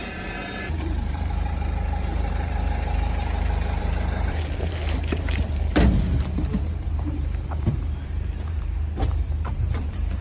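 Low steady rumble of the open-air railway cart's engine running at standstill, getting louder about a second in. There is one loud knock about six seconds in, and a few light clicks and taps follow.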